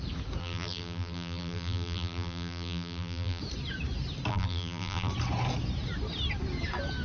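Country chickens clucking, with many short high chirps scattered throughout and one louder sound about four and a half seconds in.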